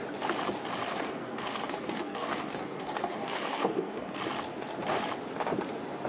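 Camera shutters clicking in rapid bursts, one burst after another, over a steady background hubbub.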